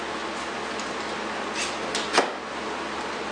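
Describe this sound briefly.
Clamps being handled and set on a plywood work table.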